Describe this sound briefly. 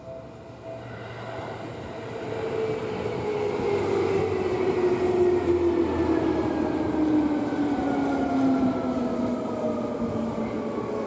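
Seibu 2000 series electric train, six cars, running past at a level crossing.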